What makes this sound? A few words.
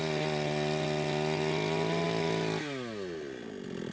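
chainsaw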